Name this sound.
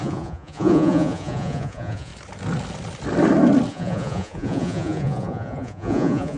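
tiger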